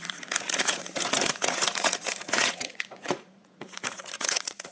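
Foil wrappers of trading-card packs crinkling and crumpling in the hands, in runs of quick crackles with a short lull about three and a half seconds in.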